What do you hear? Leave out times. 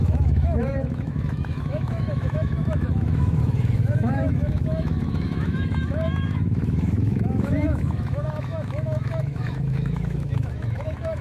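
Motorcycle engine running at low speed as the bike rolls slowly forward, a steady low rumble under people talking throughout.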